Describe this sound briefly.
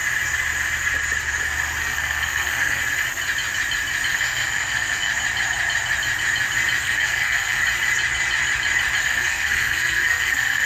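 N scale Alco C420 model diesel with an ESU LokSound decoder, its speaker playing a steady diesel engine running sound as the locomotive creeps along, with a constant high-pitched whine over it.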